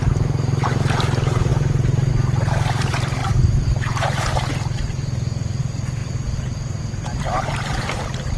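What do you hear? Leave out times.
Legs wading through shallow pond water: irregular sloshing splashes as each step pushes through, over a steady low rumble.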